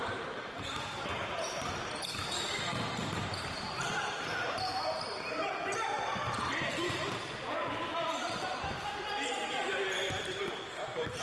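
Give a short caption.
Pickup basketball game on a hardwood gym floor: the ball bouncing, sneakers squeaking in short high-pitched chirps, and players calling out indistinctly, all echoing in a large gym.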